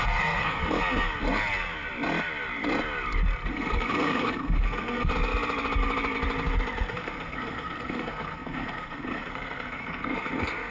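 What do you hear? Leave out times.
Honda CR125 two-stroke single-cylinder dirt bike engine running and revving up and down on the trail.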